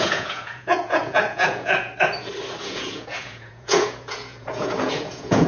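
A 1968 Toro Snow Hound 20 snowblower engine cutting out, its sound dying away over about a second, followed by a man chuckling in short bursts.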